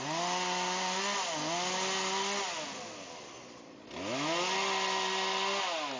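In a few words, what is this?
chainsaw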